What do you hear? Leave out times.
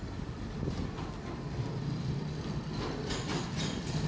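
Manchester Metrolink T-68 light-rail tram approaching along the rails, its running growing steadily louder as it nears.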